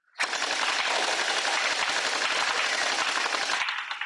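CAISSA G36 electric gel ball blaster firing one full-auto burst of about three and a half seconds, a rapid, fast-cycling rattle that starts about half a second in and stops just before the end.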